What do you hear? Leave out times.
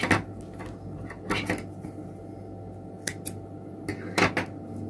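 Scissors snipping through yarn.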